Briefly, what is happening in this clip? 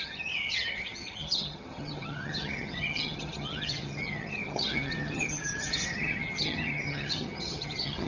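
Small garden songbirds calling faintly.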